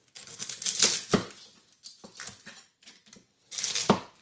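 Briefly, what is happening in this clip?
Crisp deep-fried pig-ear crackling crunching: a long run of irregular, sharp crunches and cracks, some in quick clusters, with short pauses between.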